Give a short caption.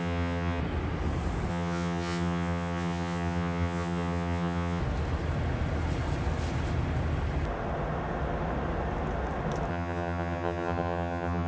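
Airliner cabin noise: a steady rush of engine and airflow noise with a deep rumble underneath.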